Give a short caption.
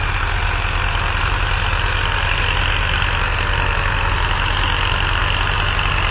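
A diesel farm tractor's engine running steadily as it pulls an implement across a tilled field.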